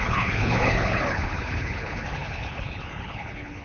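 Outdoor amusement-park ambience: faint voices of people nearby over a low rumble, fading out steadily.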